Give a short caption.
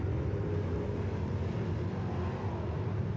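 Dirt late model race cars' V8 engines running at slow pace under a caution flag.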